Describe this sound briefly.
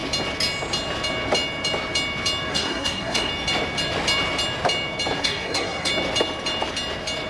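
Freight train of boxcars rolling past, wheels clicking over the rail joints, with a steady high ringing over it.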